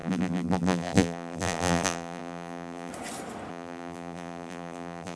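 Trading cards being handled off the table, giving a few light clicks and rustles in the first two seconds; after that there is only a faint steady hum.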